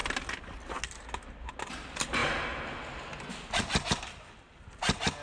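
Airsoft guns firing: sharp clicking cracks in short, quick strings, the loudest volleys of three or four shots coming about three and a half and four and a half seconds in.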